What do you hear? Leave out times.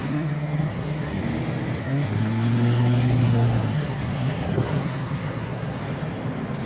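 Road traffic: motor vehicle engines running and passing.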